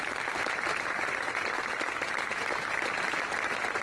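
Audience applauding: many hands clapping steadily at the end of a speech.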